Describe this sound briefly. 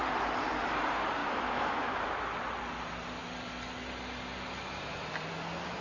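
Busy city street traffic: car and bus engines running and vehicles passing.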